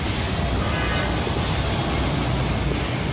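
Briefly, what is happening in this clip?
Steady city traffic noise: a constant wash of passing vehicles with no single event standing out.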